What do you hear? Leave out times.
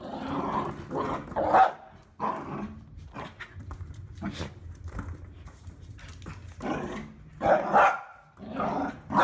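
Small puppy barking and growling in play, in repeated bursts with short pauses.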